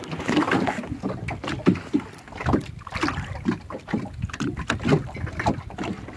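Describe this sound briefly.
Water slapping and lapping against the side of a small wooden boat, in uneven splashes and knocks.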